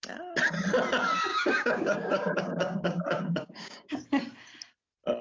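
A person laughing for a few seconds, a run of quick breathy pulses that fades out, followed by two short vocal sounds near the end.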